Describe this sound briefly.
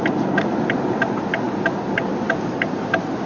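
BMW 7 Series driving, with a steady noise of engine and tyres.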